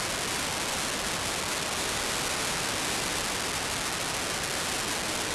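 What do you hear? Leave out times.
RTL-SDR dongle's FM receiver putting out steady static hiss with no station audio coming through, even though it is tuned across the FM broadcast band: the receiver is failing to demodulate the stations it shows.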